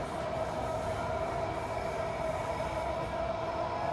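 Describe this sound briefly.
Interior running noise of a Kawasaki–CRRC Sifang CT251 metro train in motion, heard from inside a passenger car.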